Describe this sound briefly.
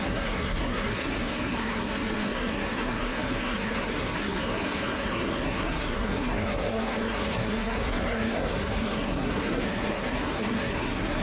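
Horizontal hydraulic baler running steadily: the even hum of its hydraulic pump and motor under a constant hiss of machinery noise.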